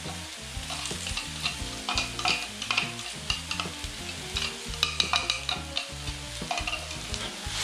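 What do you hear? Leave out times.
Chopped onion sizzling in hot oil while a spatula stirs it, scraping and tapping against the pan in quick repeated strokes.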